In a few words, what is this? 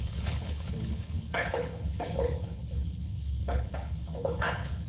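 cookware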